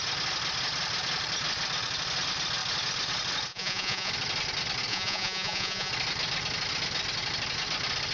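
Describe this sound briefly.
Electric drill spinning a socket on a long swing-arm pivot bolt, running at a steady whir while it backs the bolt out of the frame. The bolt spins freely in its nut and is being worked outwards as it turns.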